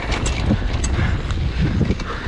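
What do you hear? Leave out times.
Wind rumbling on the camera's microphone while a mountain bike rolls fast down dry, rocky dirt singletrack, with the tyres hissing on the dirt and frequent short clatters and knocks as the bike and its suspension rattle over rocks and bumps.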